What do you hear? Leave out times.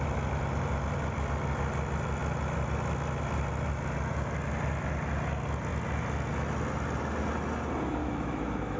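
Tractor diesel engine running hard with a steady firing beat, its pitch rising and falling as the revs change.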